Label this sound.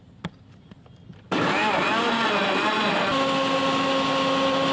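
blender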